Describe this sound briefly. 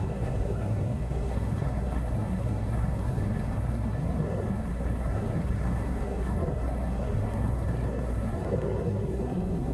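A turbine tour helicopter's rotor and engine running steadily, heard from inside the cabin while it hover-taxis just above the apron. A low rotor beat sits under a thin turbine whine.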